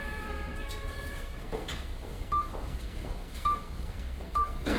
sparkasse / savings bank urbahnstr. - entrance area, cash machines
17.02.2009 12:30 Sparkasse Urbahnstr., Schalterraum, Geldautomaten / savings bank, entrance area, cash machines